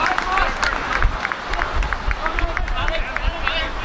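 Men shouting and calling out across an outdoor football pitch during play, with short sharp claps and knocks among the shouts and wind rumbling on the microphone.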